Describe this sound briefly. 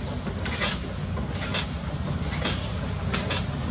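A spinning potter's wheel with hands working wet clay: a steady low rumble.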